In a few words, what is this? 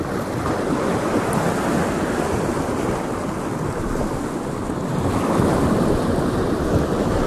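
ocean waves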